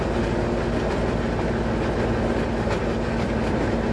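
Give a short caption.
Diesel locomotive running along the track, heard from outside on the locomotive: a steady engine drone with several held tones over the noise of the wheels on the rails.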